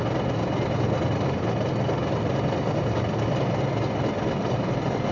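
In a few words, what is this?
rumble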